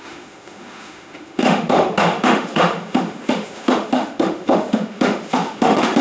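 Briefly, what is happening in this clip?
Hands slapping repeatedly against a classroom whiteboard.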